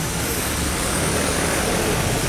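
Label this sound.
vehicle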